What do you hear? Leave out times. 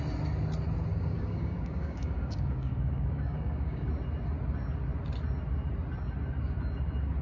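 Diesel locomotive engines of a BNSF train rumbling steadily.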